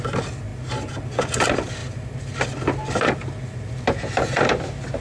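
Light wooden clacks and knocks as thin wooden hanging signs are flipped through on a metal pegboard hook, the loudest about three seconds in, over a steady low hum.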